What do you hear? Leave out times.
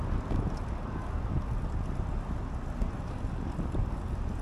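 Wind buffeting the microphone of a camera riding on a moving bicycle: a steady low rumble.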